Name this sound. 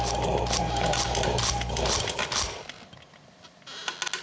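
electric fan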